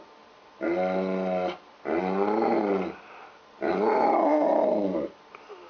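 German Shepherd 'talking': a run of drawn-out, grumbling howl-like calls, each about a second long with short pauses between, several bending up and then down in pitch, its trained imitation of 'hello'.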